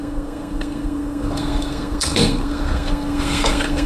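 Small boxes and packaging of 1:64 die-cast model cars being handled on a tabletop: a couple of sharp clicks about two seconds in, then a run of small clicks and rustles, over a steady hum.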